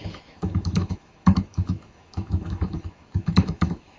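Typing on a computer keyboard as a username and a password are keyed in: quick runs of key clicks with short pauses between them.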